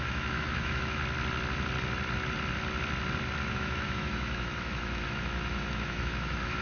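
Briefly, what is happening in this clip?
Paramotor engine and propeller running steadily in flight, its pitch dipping slightly a few times.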